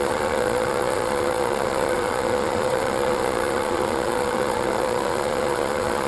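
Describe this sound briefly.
Steady mechanical hum with a constant mid-pitched tone, even in level throughout.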